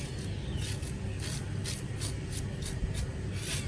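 A steady low rumble, with faint short scrapes of a knife scooping the seeds out of a halved cucumber on a plastic cutting board.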